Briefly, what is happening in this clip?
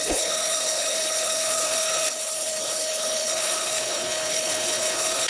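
Small electric motor driving a homemade miniature rice mill, running with a steady high whine.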